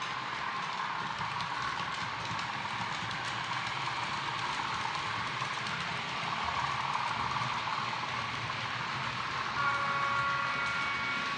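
OO gauge model trains running on the layout: a steady whirr of small electric motors and wheels on the rails. About nine seconds in, a pitched tone sounds for about two seconds.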